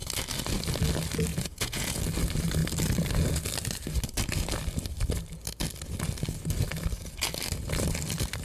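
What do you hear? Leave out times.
Blocks of plain white gym chalk crushed and crumbled between bare hands: a continuous stream of crunching and crackling, with sharper cracks as chunks snap apart.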